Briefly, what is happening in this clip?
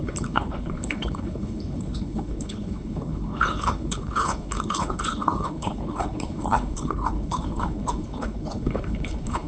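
A person chewing food.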